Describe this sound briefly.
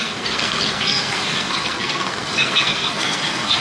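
Many birds chirping and calling in a dense, continuous chorus of short high notes, with a low steady hum underneath.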